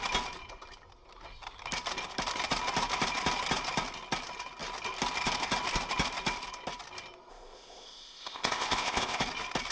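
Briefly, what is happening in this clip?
Homemade mechanical power hammer running, its ram hammering down on the combo dies in rapid repeated blows.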